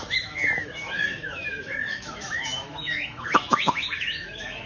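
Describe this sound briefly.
Many caged songbirds chirping and whistling over one another in a dense, continuous chorus.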